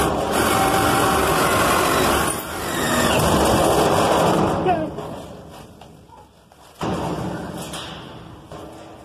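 Cordless drill boring a hole through sheet steel, running for about five seconds with a change partway through, then stopping. A fainter sound starts suddenly about seven seconds in and dies away.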